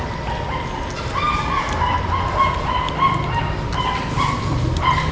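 Shih Tzu puppies whining and yipping: a string of short, high, thin cries that come more often from about a second in.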